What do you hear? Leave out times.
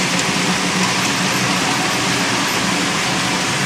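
N-scale model trains running on the layout: a steady rumble of small wheels on track.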